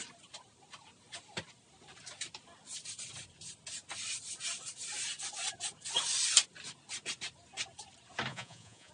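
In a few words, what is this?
canvas rubbing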